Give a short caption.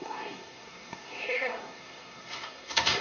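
A few short, high vocal calls that rise and fall in pitch.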